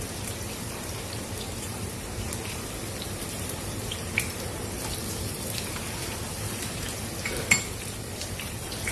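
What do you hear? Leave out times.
Potato kebabs shallow-frying in oil in a nonstick pan, giving a steady sizzle. Now and then a metal spatula clicks and scrapes against the pan as the kebabs are flipped.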